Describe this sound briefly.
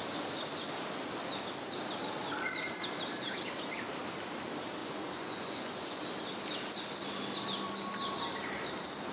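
Evening insect chorus.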